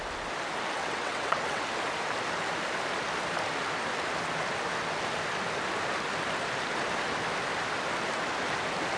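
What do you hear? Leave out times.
Freight train of boxcars rolling along the rails behind a steam locomotive: a steady rushing rumble of wheels that grows slightly louder as it comes nearer.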